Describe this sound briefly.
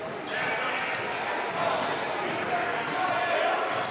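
Basketball game sound in a gym: a ball dribbled on the hardwood floor and the voices of players and spectators echoing in the hall.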